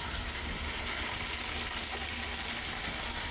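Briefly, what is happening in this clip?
Prosciutto-wrapped lamb chops frying in hot olive oil in a skillet: a steady sizzle with fine crackling as the meat starts to sear.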